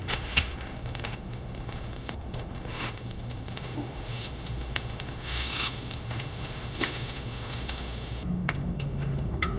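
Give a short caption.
Kitchen cooking sounds: egg-soaked bread pressed into a crumbly coating, sharp clicks of dishes and metal tongs, and a short stretch of sizzling as the coated bread fries in oil in a pan.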